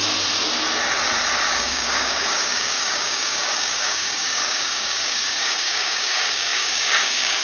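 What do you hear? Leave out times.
Airbrush spraying paint.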